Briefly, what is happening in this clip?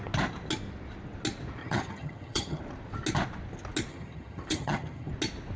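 Hand hammer blows on stone at a quarry face.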